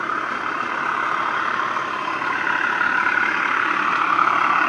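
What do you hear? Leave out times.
Heljan North British 10800 model diesel locomotive's LoKsound DCC sound decoder playing the diesel engine sound through the model's small 22x13 mm speaker as it runs under power, the engine note rising and falling.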